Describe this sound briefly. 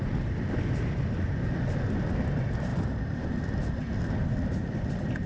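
Steady, loud wind rush buffeting the microphone of a handlebar-mounted camera on a road bike descending at speed.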